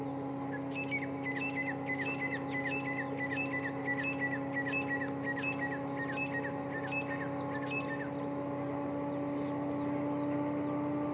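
EMD WDP4D diesel locomotive's V16 two-stroke engine running under power as it approaches, a steady drone that grows gradually louder and edges up slightly in pitch near the end. Over it a bird repeats short high calls about twice a second for several seconds, and near the end a quick run of high falling notes is heard.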